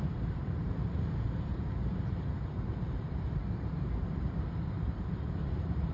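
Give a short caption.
Steady low rumble of road and wind noise heard from inside a car moving at highway speed.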